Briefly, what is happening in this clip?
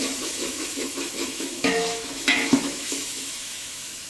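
Onions and chicken pieces sizzling in oil in a large aluminium pot while a long steel spatula stirs and scrapes through them. The spatula repeatedly knocks against the pot, which rings briefly with each strike.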